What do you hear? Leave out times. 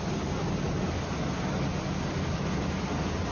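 Giessbach Falls waterfall.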